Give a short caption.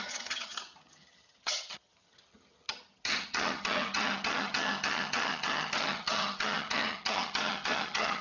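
Hand tool cutting into a hackberry bow stave held in a vise.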